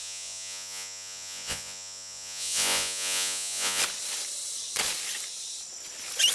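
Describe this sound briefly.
A steady, high-pitched chorus of forest insects.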